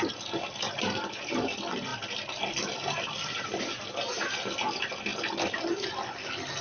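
Water sloshing and splashing as wet clothes are worked by hand in a washing machine tub, with a sharp knock about a second in and another about five and a half seconds in.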